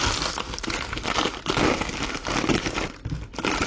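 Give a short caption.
Foil trading-card pack wrappers being torn open and crumpled by hand: a dense crinkling rustle.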